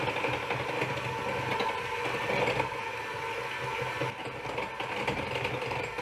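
Electric hand mixer running steadily at medium speed, its beaters whirring through a runny batter in a glass bowl.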